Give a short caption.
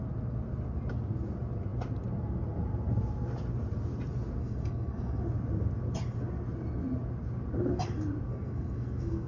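Electric limited express train heard from inside a car, running into a station and braking: a steady rumble of wheels on rail under electric motor tones that fall steadily in pitch as it slows.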